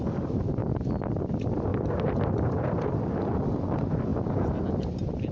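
Wind buffeting the microphone in a steady, heavy rumble, with a few light clicks scattered through it.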